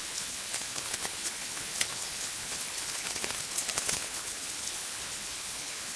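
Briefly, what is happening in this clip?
Steady rushing hiss of a stream.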